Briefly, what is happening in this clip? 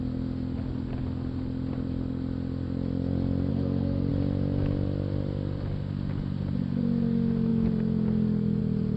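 Suzuki Shogun 125's single-cylinder four-stroke engine under way, its pitch climbing under throttle and dropping back several times, with a steady low road and wind rumble.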